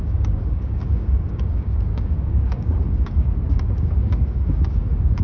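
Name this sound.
footsteps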